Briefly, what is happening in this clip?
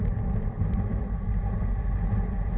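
Steady low wind rumble and road noise on a racing bicycle's camera microphone at race speed, with a few sharp clicks and knocks.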